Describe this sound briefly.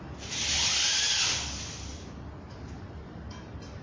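Electric drill-driver run in two bursts.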